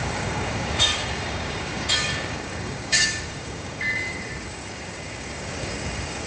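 Steady rush of wind and sea surf. Three short, harsh calls about a second apart cut across it, the third the loudest, followed by a brief thin high tone.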